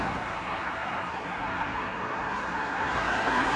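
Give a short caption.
Distant engine noise that swells and fades, with a low rumble under it.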